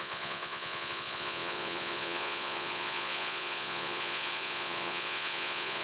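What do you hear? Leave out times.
Small Honda 5 hp single-cylinder engine catching on a pull of the starter cord and running steadily, belt-driving a salvaged refrigeration compressor that is pumping air.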